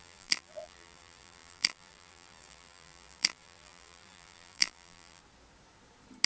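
Computer mouse clicking five times, single sharp clicks about a second and a half apart, over a faint steady hum.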